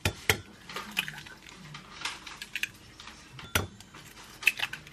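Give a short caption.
Wooden chopsticks beating eggs in a glass bowl.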